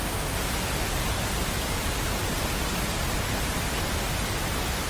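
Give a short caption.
Steady heavy rain: an even, unbroken hiss with no separate drops standing out and no thunder.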